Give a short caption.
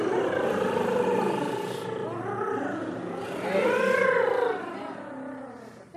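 A group of singers doing voiced rolled-tongue trills, several voices sliding up and down in pitch in overlapping swoops.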